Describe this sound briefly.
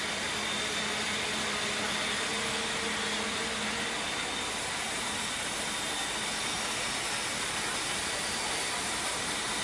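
Steam locomotive rolling slowly into a station along the platform: a steady mix of rumble and leaking steam hiss, with no separate chuffs.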